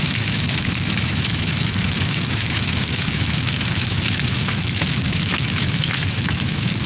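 A fire burning: a steady low roar under dense, irregular crackling, with a louder pop about four seconds in and another about six seconds in.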